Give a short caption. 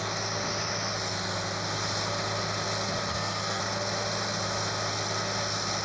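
Heavy diesel engine running during a cable-winch recovery of a tipped track loader.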